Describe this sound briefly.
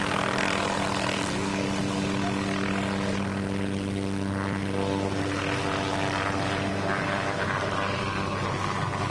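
Small helicopter lifting off and climbing away, its rotor and engine running loud and steady.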